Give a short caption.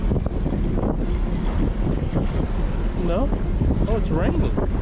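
Loud, steady wind buffeting the microphone on the open deck of a cruise ship at sea, a continuous low rumble.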